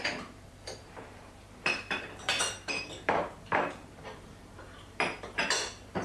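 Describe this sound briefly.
Spoons and forks clinking irregularly against small dessert plates and tea glasses on saucers as several people eat at a table. The clinks are short and sharp, some in quick clusters.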